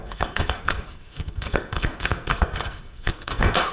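Tarot cards being handled and shuffled: a quick, irregular run of soft card clicks and taps, busiest near the end.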